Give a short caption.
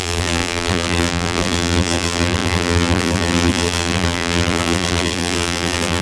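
Double-stack intermodal container train rolling past: a steady rumble of the freight cars, with the wheels clacking over the rail joints.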